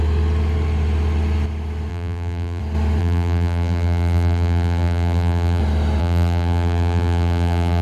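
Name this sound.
tractor engine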